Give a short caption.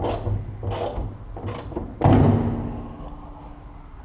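Sheet-metal corn head snouts being handled: a few faint clicks.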